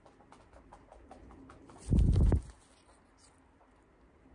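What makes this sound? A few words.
cockatiel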